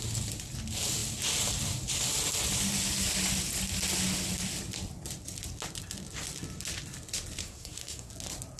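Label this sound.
dry leaves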